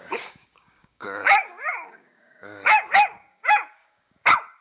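Chocolate Labrador retriever puppy barking on command: about seven short, high barks in a row, a couple of them opening with a low growl.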